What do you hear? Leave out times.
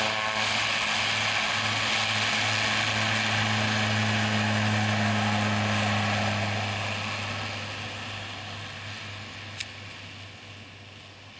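Cessna 208B Grand Caravan's Pratt & Whitney PT6A turboprop taxiing past at low power.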